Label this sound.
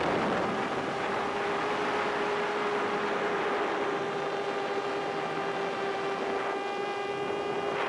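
drone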